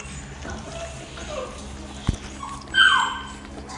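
Young puppies whining while feeding from a dish of dry kibble: a few short, high, falling whines, the loudest about three seconds in. A single sharp click sounds a little after two seconds.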